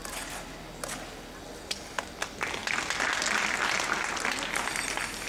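Audience applause: a few scattered claps at first, then clapping swells into steady applause about two and a half seconds in.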